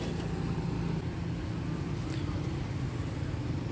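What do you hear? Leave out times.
Steady engine drone of a small motor vehicle driving along a city street in traffic, heard from on board.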